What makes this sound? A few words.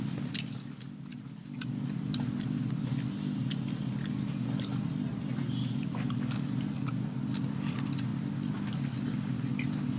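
engine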